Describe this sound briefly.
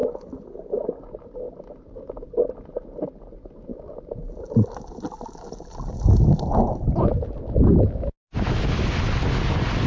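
Water and wind noise on the microphone.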